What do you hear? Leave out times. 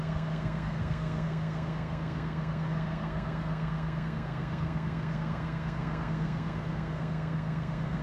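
Steady traffic noise with a constant low hum throughout.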